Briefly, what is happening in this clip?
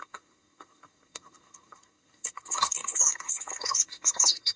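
Sped-up sound of screws being driven by hand into a pinball playfield's plexiglass window: rapid clicks, clinks and taps of screws and a screwdriver, with high wavering squeaks from the fast-forwarded audio.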